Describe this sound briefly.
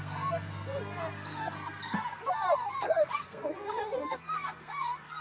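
Several young puppies whimpering and squeaking, many short high cries one after another.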